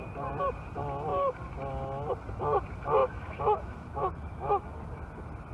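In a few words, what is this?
goose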